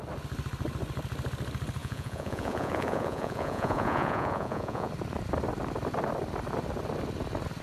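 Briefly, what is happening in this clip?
Motorcycle engine running steadily on the move, with wind noise on the microphone swelling and fading.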